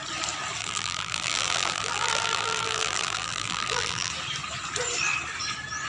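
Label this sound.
water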